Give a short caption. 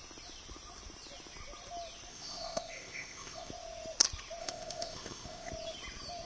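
Birds calling outdoors: one repeats a short, even note at a steady pace while others give quick falling chirps, over a thin, steady high-pitched whine.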